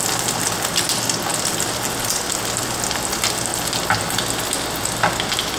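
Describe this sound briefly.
Egg-dipped ham-and-cheese sandwich sizzling as it fries in butter in a nonstick pan. Scattered clicks and scrapes of a spatula and fork against the pan come through as the sandwich is turned on its sides.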